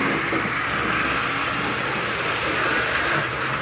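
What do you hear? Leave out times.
Steady whirring hum of an HO-scale model train running on its track, even throughout.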